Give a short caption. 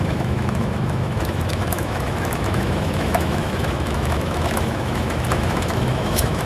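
A steady, even hiss with a low hum underneath and a few faint clicks scattered through it.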